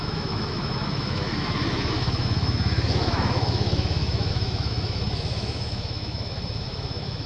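A motor engine running with a low pulsing rumble that grows louder a couple of seconds in and then eases off, as if passing by. A steady high-pitched whine sits above it.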